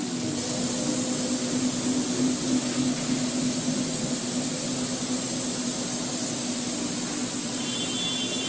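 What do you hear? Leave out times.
Northwood Model 58E CNC router running steadily: a constant low hum under an even hiss, with no change for the whole stretch.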